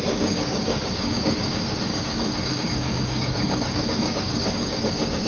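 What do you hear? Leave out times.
Handheld gas torch burning steadily as its flame is passed over wet acrylic pour paint.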